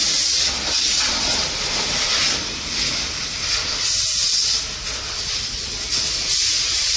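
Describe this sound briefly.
High-pressure water jet hissing as it is sprayed against the metal panels and tracks of a combine harvester. The hiss swells and dips as the spray moves over different surfaces.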